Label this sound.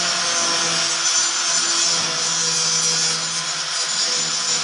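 angle grinder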